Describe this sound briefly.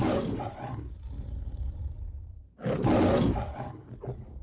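Recorded lion roaring, the MGM logo's 'Leo the Lion' roar.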